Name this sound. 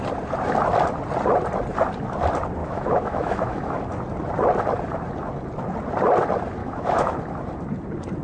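underwater bubbling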